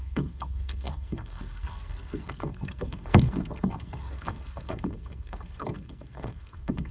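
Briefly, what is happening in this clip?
Water lapping and slapping against the hull of a small boat, with wind rumbling on the microphone and scattered clicks and knocks.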